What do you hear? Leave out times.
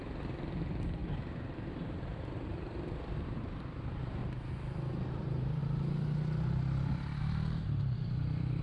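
Wind buffeting the microphone while cycling on a city street.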